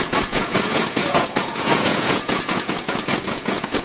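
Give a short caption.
Audience clapping: a fast, uneven run of claps from many hands.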